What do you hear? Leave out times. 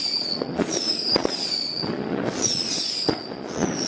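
Fireworks going off.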